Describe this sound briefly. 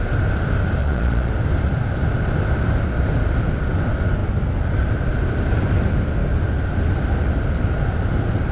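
Motorcycle cruising at a steady speed, heard from the bike itself: a constant low rumble of engine and wind with a thin steady whine running over it.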